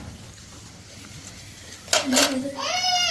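Two sharp clicks about one and a half seconds in, then a small child's high-pitched drawn-out vocal sound lasting about a second and a half.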